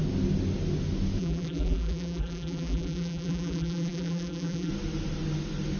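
Steady low rumble of machinery in an industrial boiler house, with a low droning hum running through it.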